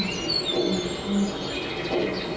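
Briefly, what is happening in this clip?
A chorus of birds chirping and calling, many short, quick, falling notes overlapping.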